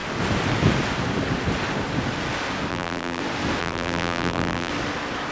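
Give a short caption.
Wind buffeting a camcorder microphone over open water, with a steady rush of wind and waves.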